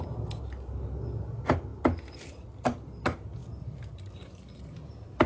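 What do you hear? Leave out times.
Sharp clicks and knocks of metal engine parts being handled on a bare motorcycle top end, about seven scattered over the stretch.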